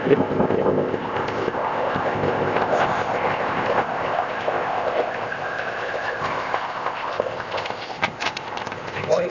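Steady rush of wind and movement noise on a golf cart driving along, with no clear engine note.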